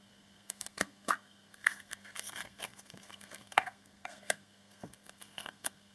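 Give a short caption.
Plastic surprise-egg capsules handled and opened: a run of sharp plastic clicks and knocks.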